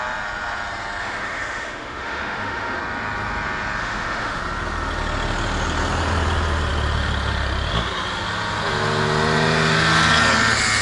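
Small 50 cc motorbike engines of a pocket bike and a Balkan 50 moped racing flat out towards the listener. The engine note grows louder and climbs in pitch in steps over the last few seconds, and is loudest at the very end as they arrive.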